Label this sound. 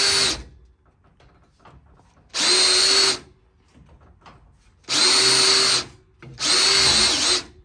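beading machine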